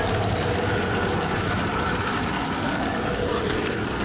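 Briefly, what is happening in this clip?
Large-scale garden model train rolling along its outdoor track, heard from a car riding in the train: a steady running noise of wheels on rails.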